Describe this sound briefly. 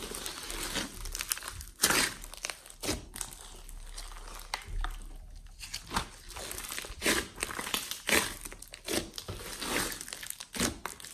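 Hands pressing, squeezing and kneading a large glossy slime studded with foam beads, giving irregular crackling and squishing sounds with a couple of brief quieter pauses.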